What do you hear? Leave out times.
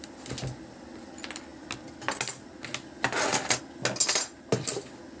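Tools and small items being handled on a hard workbench: scattered clicks and knocks as things are picked up and set down.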